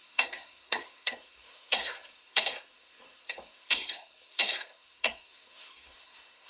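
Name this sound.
stirring in wok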